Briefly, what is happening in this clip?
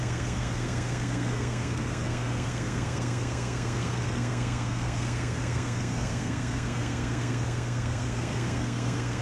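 Piper Turbo Saratoga's turbocharged six-cylinder engine and propeller running steadily in level cruise flight: a constant low hum over an even rush of airflow noise.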